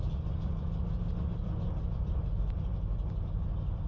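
Ford F600 truck's rebuilt 352 cubic-inch engine running steadily on full choke just after catching from a cold start on a weak battery, with a few faint ticks over the low rumble.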